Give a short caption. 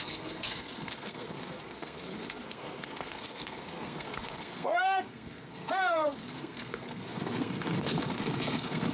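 Scattered knocks and tack noise of mounted men and horses.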